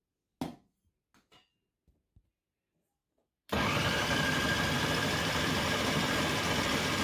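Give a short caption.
Food processor grinding roasted sesame seeds.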